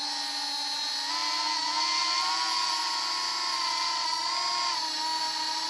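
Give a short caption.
Holybro Kopis 3-inch cinewhoop quadcopter's motors and ducted propellers whining in flight, recorded on board.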